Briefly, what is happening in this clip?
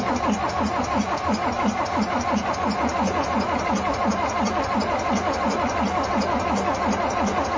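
Inboard marine diesel engine being cranked over by its starter after the glow plugs have been preheated.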